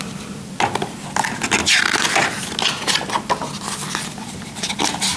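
A page of a hardcover picture book being turned by hand: paper rustling and swishing in a few short strokes, the loudest about one and a half seconds in.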